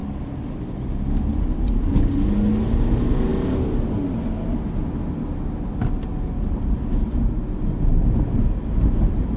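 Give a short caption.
Mini Clubman heard from inside the cabin while driving.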